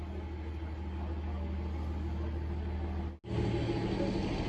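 Steady low hum of a cog railway train's engine idling at the platform, with an even low rumble. It breaks off for an instant about three and a half seconds in, then carries on.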